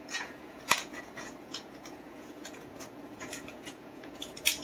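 Small clicks and taps of hands handling a folded paper card box and a tape dispenser, with a sharper click about a second in and another near the end.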